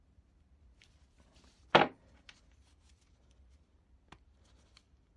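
Small clicks and taps of needle-nose pliers working a little brass hinge piece, with one louder knock about one and a half seconds in.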